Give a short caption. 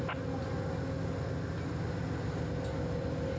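Amtrak P42DC diesel locomotive running steadily with a constant low rumble and a steady whine, as its train of Amfleet coaches starts to roll out of the station.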